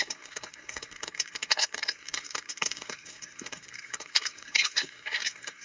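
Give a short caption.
Ratchet torque wrench clicking in quick runs, with metallic squeaks, as the bolts of a Kennedy Stage 1 clutch pressure plate are tightened down onto a VW flywheel.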